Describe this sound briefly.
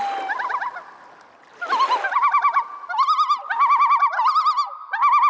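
Common loon calling: one long wail.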